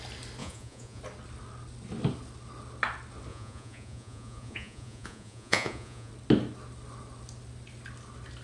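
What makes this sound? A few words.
hand rubbing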